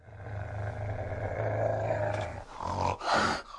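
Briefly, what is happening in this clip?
Small birds chirping faintly.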